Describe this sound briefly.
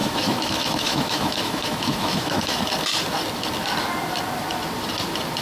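Thin stick stirring a thickening glue-and-laundry-powder slime mix in a small plastic cup: a fast run of light, wet clicks and ticks.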